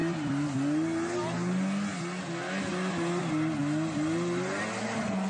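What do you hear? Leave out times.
Snowmobile engine running at high revs, its pitch rising and falling as the sled spins in circles on wet, slushy ice, over a steady hiss of the track and skis sliding through the slush.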